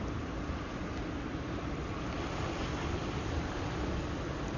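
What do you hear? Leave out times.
Steady wind rumble on the microphone over the wash of surf against the jetty rocks.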